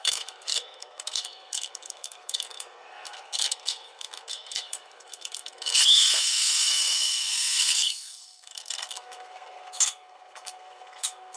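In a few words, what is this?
power saw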